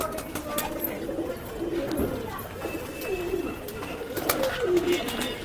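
Domestic pigeons cooing in a loft, low wavering coos one after another, with a few faint clicks among them.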